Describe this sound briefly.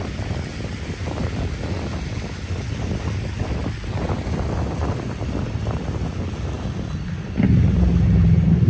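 Downtown street traffic with vehicles passing.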